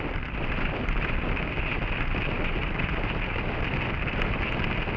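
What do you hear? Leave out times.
Steady wind noise buffeting the microphone of a motorcycle riding at road speed, with the engine running underneath.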